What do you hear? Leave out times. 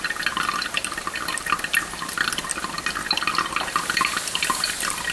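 Hot water poured in a thin stream from a stainless gooseneck kettle onto coffee grounds in a Hario V60 paper-filter dripper, with fine dripping and trickling as the brew runs through into a glass beaker. The pour starts just after the opening.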